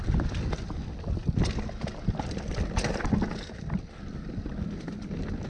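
Mountain bike riding fast down a dirt singletrack: wind rushing over the microphone, with the tyres on dirt and frequent rattling clicks and knocks from the bike over bumps.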